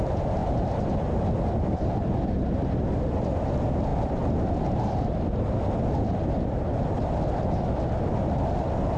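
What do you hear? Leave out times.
A car driving at a steady pace: continuous engine and tyre road noise with no change in speed.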